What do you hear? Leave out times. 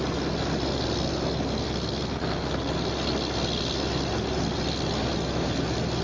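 Steady engine drone of a boat under way, with water rushing past and wind buffeting the microphone.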